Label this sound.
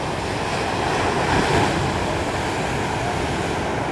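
ocean waves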